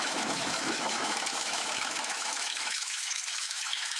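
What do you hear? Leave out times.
Twin-shaft shredder tearing apart a PlayStation 4 console: dense crackling, snapping and rattling as the plastic casing, fan and circuit board are broken up between the cutter discs.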